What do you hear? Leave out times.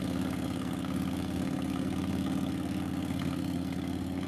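2007 Honda VTX 1300's V-twin engine running through Road Burner Street Pro aftermarket pipes, warming up just after a cold start.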